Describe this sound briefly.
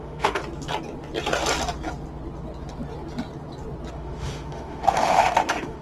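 Crinkling of a plastic candy bag and light clicks of candy-coated chocolates being handled, in a few short scratchy bursts over a low steady hum.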